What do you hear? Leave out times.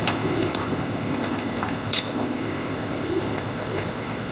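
Milling machine spindle running steadily, turning a thread tap used as a hob against a bolt to cut a hobbed extruder gear.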